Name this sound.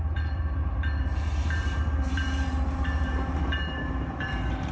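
freight train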